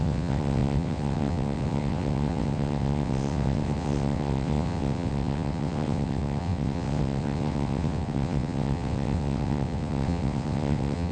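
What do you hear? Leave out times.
Interior running noise of a Kashima Rinkai Railway diesel railcar travelling at steady speed: a constant low engine drone over the rolling noise of the wheels on the rails, with no change in speed.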